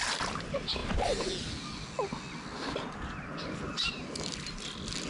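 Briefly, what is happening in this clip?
Birds chirping here and there.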